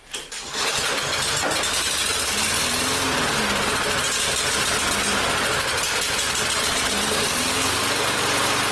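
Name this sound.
lawn mower engine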